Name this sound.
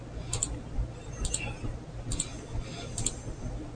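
computer mouse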